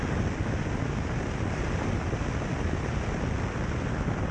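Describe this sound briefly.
Steady rush of wind on the microphone of a camera mounted on the bonnet of a car driving along a gravel road, with a deep rumble of road and tyre noise beneath it. No engine note stands out.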